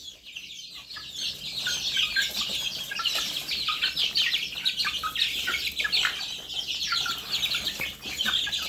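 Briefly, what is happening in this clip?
A flock of young chickens calling constantly while they feed, a dense chorus of short, high, overlapping peeps.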